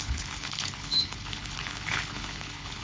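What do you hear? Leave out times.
A pancake frying in oil in a pan: a steady sizzle with scattered faint crackles and pops.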